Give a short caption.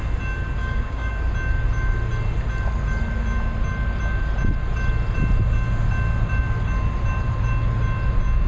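Railroad grade-crossing bell ringing rapidly and steadily as the crossing gate arm lowers, over a steady low rumble.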